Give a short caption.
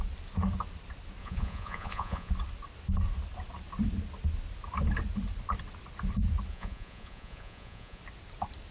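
Kayak paddle strokes splashing in the water, with water sloshing around the kayak.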